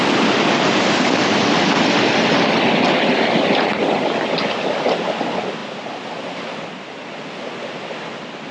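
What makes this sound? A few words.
stream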